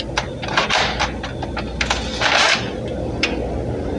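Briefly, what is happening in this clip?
Sharp plastic clicks and knocks from a laptop's plastic case being handled and lifted.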